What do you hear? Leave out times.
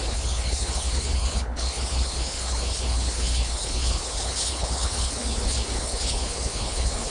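Aerosol spray-paint can hissing almost continuously as black paint is sprayed, with a few brief breaks where the nozzle is let go. A steady low rumble runs underneath.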